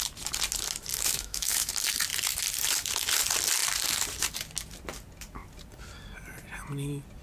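Foil wrapper of a trading-card pack crinkling and tearing as it is ripped open by hand, a dense crackle for about five seconds that then dies down.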